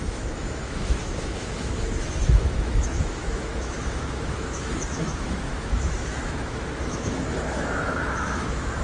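Rural outdoor ambience: a steady rushing hiss with short, thin, high chirps repeating every second or so, and a few low rumbles, loudest about two seconds in.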